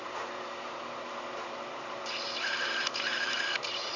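Small motor whirring for about a second and a half in the second half, with a few tiny clicks, over a steady low hum: a camera lens motor driving the focus as a blurred close-up comes sharp.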